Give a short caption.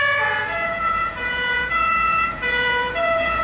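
German fire engines' two-tone sirens (Martinshorn), several sounding at once and out of step, each switching back and forth between a high and a low note, with a truck engine rumbling underneath.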